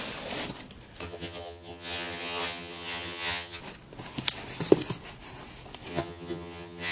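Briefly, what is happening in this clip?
Cardboard box being handled and opened by hand: irregular scraping and rustling of the cardboard flaps and packing, with scattered clicks and knocks.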